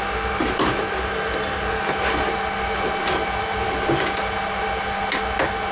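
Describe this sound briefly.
Steady electrical hum with about fifteen light, irregular clicks and taps of plastic RC-boat parts being handled.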